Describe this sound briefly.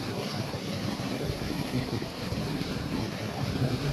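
Heavy storm surf breaking against a seawall, mixed with strong typhoon wind gusting across the microphone. It is a dense, steady rush with a low rumble that swells and eases with the gusts and breakers.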